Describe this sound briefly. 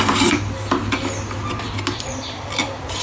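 Hands handling a plastic phone-holder bracket and aluminium tripod legs.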